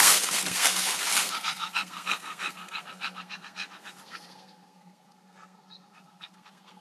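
A dog panting rapidly, fast even breaths that grow fainter and die away after about four seconds.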